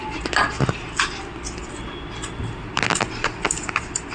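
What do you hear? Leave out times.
Fingers peeling charred skin off roasted pointed gourds in a bowl of water: faint wet squelches and a few sharp clicks.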